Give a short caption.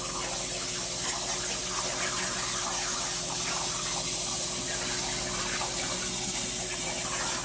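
CNC plasma cutter cutting 3/16-inch steel plate: a loud, steady hiss from the arc and its air stream, with a steady hum underneath.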